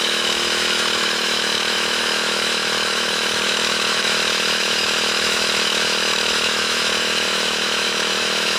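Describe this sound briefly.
Small engine of a backpack power sprayer running steadily at a constant pitch.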